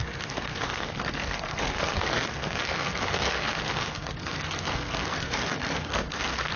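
Clear plastic packaging bag crinkling as it is handled, a dense run of fine crackles.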